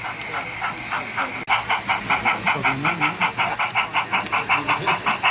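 Sound-fitted 00 gauge model steam locomotive chuffing: an even, fast beat of hissing exhaust puffs, about six a second, coming through the model's small speaker. The chuffing gets louder about one and a half seconds in.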